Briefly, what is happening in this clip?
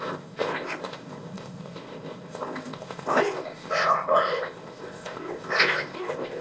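Wooden feet of a heavy rosewood platform bed squeaking against a ceramic tile floor as it is shoved into place, in several short squeals that bend in pitch.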